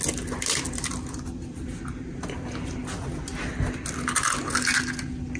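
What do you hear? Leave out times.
Eggs cracked on the rim of a stainless steel mixing bowl.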